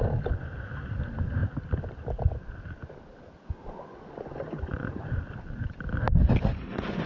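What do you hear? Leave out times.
River water splashing and sloshing around a large trout being handled in the landing net.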